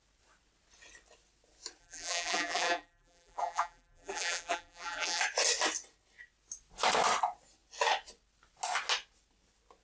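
Coins rattling and clinking inside a small card box as a hand rummages in it and then tips it out into a palm, in a string of short jingling bursts.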